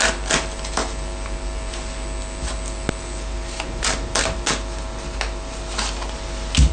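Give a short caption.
Tarot cards being shuffled and handled: a run of sharp, irregular clicks and snaps in short clusters, over a steady low mains hum.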